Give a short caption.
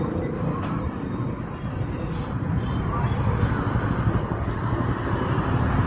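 Steady city street traffic noise from passing motor vehicles.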